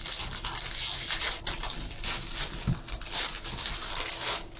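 Foil wrapper of a trading-card jumbo pack being torn open and crinkled by hand, a run of sharp crackles with the loudest bursts about a second and a half and three and a half seconds in, thinning out near the end.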